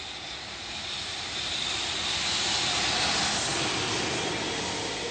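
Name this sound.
freight train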